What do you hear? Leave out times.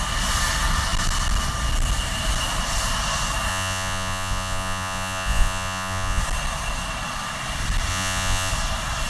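Embraer 170's GE CF34 turbofan engines running at low taxi power.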